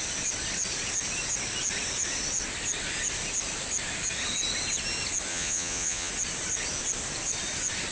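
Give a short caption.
Summer countryside ambience.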